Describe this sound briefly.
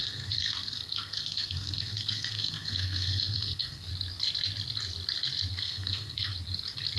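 Water from a floating-tap fountain pouring in a steady stream and splashing onto wet pebbles in a basin, with a low steady hum underneath.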